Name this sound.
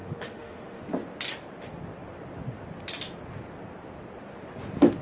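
hail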